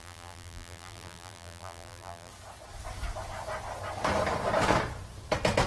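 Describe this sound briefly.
A black spoon stirring thick blended red pepper puree through onions and garlic in a nonstick skillet over a soft sizzle.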